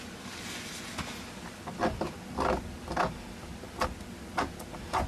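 Oil paint being dabbed onto a stretched canvas with a painting tool: after a couple of seconds of quiet room tone, a run of short taps about two a second.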